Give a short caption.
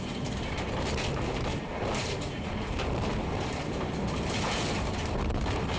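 Rally car driven hard on a gravel stage, heard from inside the cabin: a loud, constant rumble of engine and road noise, with sharp knocks from stones and bumps striking the underbody several times.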